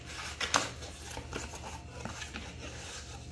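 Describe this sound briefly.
Cardboard shipping box being opened by hand: flaps pulled back and cardboard rustling and scraping against the shoebox inside, with a few sharper knocks.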